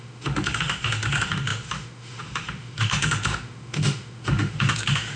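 Typing on a computer keyboard: uneven runs of key clicks with short pauses between them.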